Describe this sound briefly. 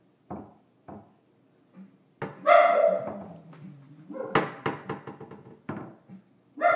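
A dog barking repeatedly, about six loud barks with gaps between them, several coming in pairs.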